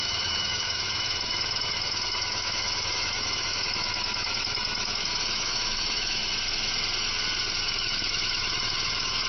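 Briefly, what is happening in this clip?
Align T-Rex Sport 450 electric RC helicopter's motor and rotor whine, a steady high-pitched sound with several held tones, growing louder as it comes closer to hover over the lawn.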